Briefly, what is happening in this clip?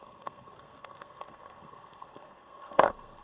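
Pork and onions sizzling in a cast-iron wok over a wood fire, with small crackles throughout.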